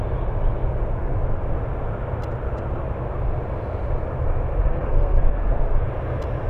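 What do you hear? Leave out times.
Saudia Boeing 787 Dreamliner's jet engines running at low thrust as it rolls along the runway.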